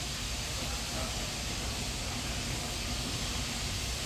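Steady construction-site noise: an even hiss with a faint low engine hum underneath, and a single click about four seconds in.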